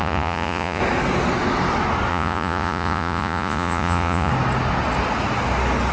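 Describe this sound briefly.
City street traffic: cars passing close by, with engine rumble and tyre noise rising and falling as each goes past.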